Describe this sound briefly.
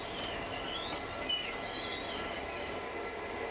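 Train wheels squealing on steel rails, a high wavering squeal that keeps rising and falling over the steady rumble of the train rolling along.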